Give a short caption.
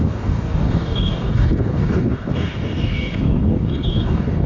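Busy city street traffic: engines running.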